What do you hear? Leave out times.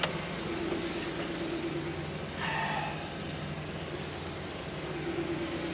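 Semi-truck diesel engine idling with a steady low hum.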